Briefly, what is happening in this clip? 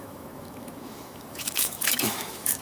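Rustling, scraping and knocking of handling as a small bass is lifted out of the water by the line onto a dock.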